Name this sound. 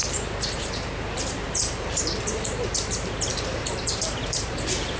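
bird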